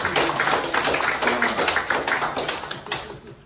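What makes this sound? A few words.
applause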